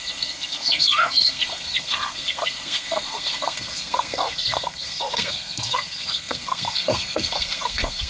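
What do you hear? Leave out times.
Chickens clucking and peeping.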